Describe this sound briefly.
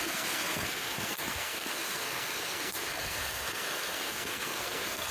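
Shallow creek running over rocks, a steady trickling wash of water.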